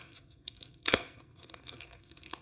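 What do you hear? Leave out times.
Crinkling of a small plastic pouch and its wrapping being torn open and handled.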